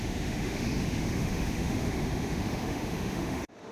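Sea surf breaking and washing up a sandy beach, mixed with heavy wind rumble on the microphone. It cuts off abruptly near the end.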